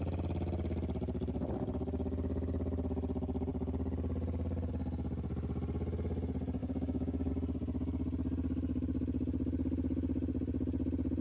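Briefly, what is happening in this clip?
Kawasaki Ninja 400's parallel-twin engine idling steadily through an M4 Racing full exhaust, cold, just after starting.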